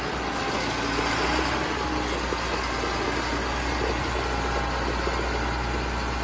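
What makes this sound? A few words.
combine engine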